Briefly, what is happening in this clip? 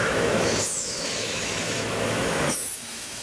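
CNC router spindles running and cutting sheet material, a dense mechanical noise with high whines that glide down and up as the spindles change speed. The sound changes abruptly a few times.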